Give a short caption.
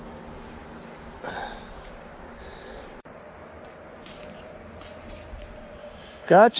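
Steady high-pitched insect chorus, crickets or similar, droning without a break.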